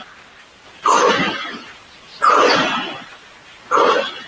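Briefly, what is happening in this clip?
A woman's short, forceful breaths, one with each kettlebell swing.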